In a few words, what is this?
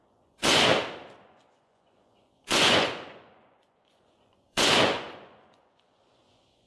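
rifle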